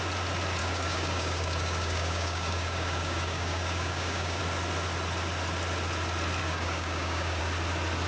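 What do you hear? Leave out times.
Albach Diamant wood chipper with an 850 HP engine, running under load while it chips wood and blows the chips out of its discharge spout: a loud, steady low drone with a thin high whine.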